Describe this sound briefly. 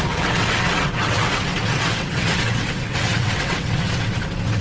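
Plastic bag crinkling and wet marinated chicken pieces squelching as they are squeezed out of the bag into a bowl, over a steady low hum.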